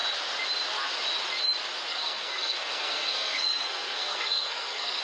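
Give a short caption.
Ocean waves making a steady, loud wash of surf.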